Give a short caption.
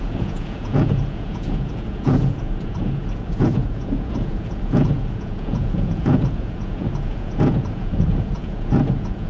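Windshield wipers of an Acura MDX sweeping in rain.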